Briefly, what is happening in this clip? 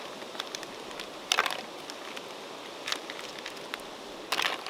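Small wood fire crackling under a clay cooking pot, irregular sharp pops and snaps over a steady low hiss.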